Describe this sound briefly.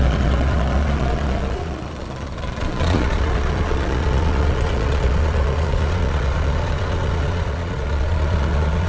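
JCB 3CX backhoe loader's diesel engine working as the front bucket pushes soil.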